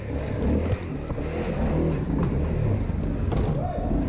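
Dirt bike engine running and revving as the bike is ridden, its pitch rising and falling with the throttle, with a rise in pitch near the end.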